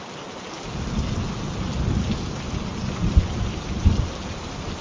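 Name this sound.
thunderstorm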